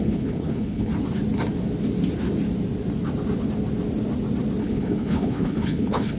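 Fountain pen nib writing cursive on lined paper: faint, short scratching strokes over a low steady background hum.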